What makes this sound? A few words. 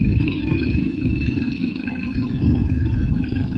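wind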